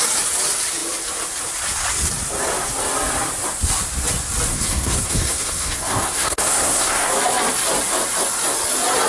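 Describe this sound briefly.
Pressure washer jet spraying water against the fiberglass inside a boat hull's stringer compartments.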